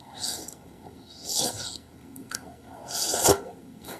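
Close-up eating sounds of a mouthful of hot, cheesy eggplant parmigiana being chewed: wet mouth clicks and smacks with several short hissing bursts about a second apart, the loudest near the end.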